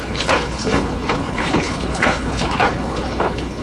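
A series of sharp knocks, about seven at uneven spacing, the loudest about half a second in and just past the two-second mark, over a steady outdoor background with faint voices.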